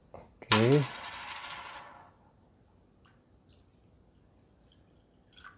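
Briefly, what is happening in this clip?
Plastic water bottle being handled: scattered clicks, knocks and crinkles as the cap is twisted and the bottle is moved and set down on the table.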